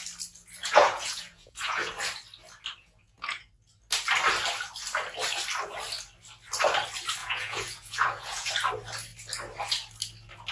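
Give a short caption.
Water splashing and sloshing in a plastic washbasin in irregular bursts as two baby monkeys are washed by hand, with water poured over them from a toy scoop.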